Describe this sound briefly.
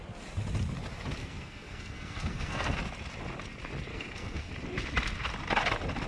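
Mountain bike descending a dirt forest trail at speed: wind rushing over the camera microphone, with the tyres on the dirt and the bike rattling and knocking over bumps.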